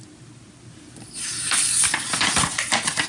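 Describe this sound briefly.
A picture book's page being turned by hand.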